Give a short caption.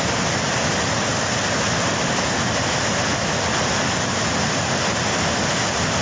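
Flash-flood torrent of muddy, churning water rushing down a mountain river gorge after a dam collapse: a loud, steady rushing noise.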